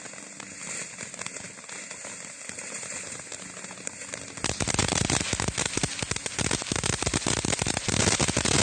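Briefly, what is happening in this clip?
Boomer Fireworks Whistling Color Cuckoo ground fountain burning, a dense steady crackle and hiss of sparks; the whistle it is named for never sounds.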